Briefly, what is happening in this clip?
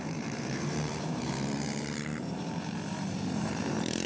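Several quad-bike (ATV) engines racing, revving up and down repeatedly as the machines go round the ice track.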